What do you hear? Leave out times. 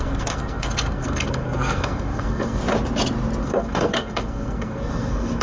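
Hands handling the plastic rear cover of a television.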